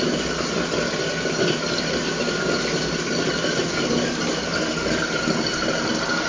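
Steady water noise from a saltwater reef aquarium's circulation, with a faint, even high hum over it.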